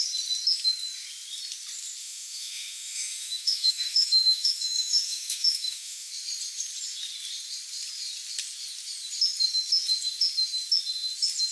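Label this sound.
songbird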